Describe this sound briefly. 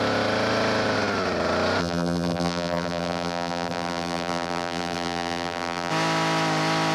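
Two-stroke chainsaw cutting at full throttle into a large tree trunk, making the level gunning cut of a conventional undercut.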